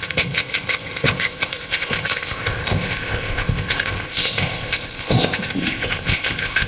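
Irregular light metallic clicks and clinks of a steel ring spanner being fitted and turned on a tie-bolt of a small electric motor's end cover.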